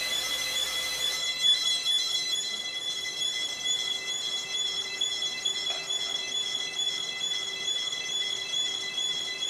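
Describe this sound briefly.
Metalworking machines, including a lathe, running with a steady high-pitched whine.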